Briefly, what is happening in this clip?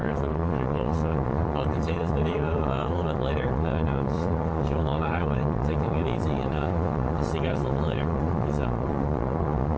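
Steady in-cabin drone of a 2015 Subaru WRX's turbocharged flat-four engine and tyres while cruising at road speed. Indistinct voice sounds run over it.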